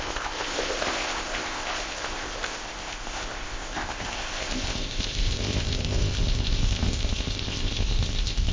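Lake water lapping against shoreline rocks, with a low rumble joining about halfway through.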